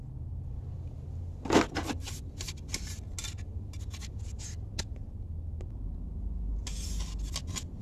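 Handling noise from unpacking faucet parts: plastic wrap and the cardboard box rustling and crinkling, with parts rubbing and scraping, in short clusters over a low steady hum. A single sharper knock comes about one and a half seconds in.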